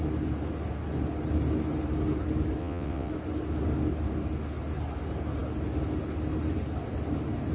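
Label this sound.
pencil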